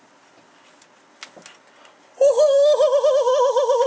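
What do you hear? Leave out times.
A few light clicks and handling noises.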